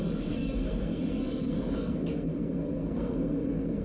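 Steady low background rumble with no distinct events, and a brief hiss about two seconds in.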